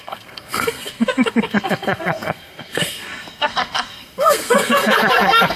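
People laughing heartily: a run of rhythmic 'ha-ha' pulses about half a second in, then louder laughter from a woman and a small child near the end.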